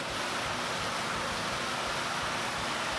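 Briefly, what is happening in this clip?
Off-road utility vehicle's engine running steadily as it drives through shallow floodwater, with water sloshing and spraying under the tyres.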